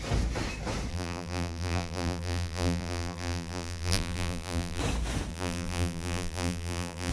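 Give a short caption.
Hotel bed creaking and rustling in a quick steady rhythm as a child jogs in place on the mattress.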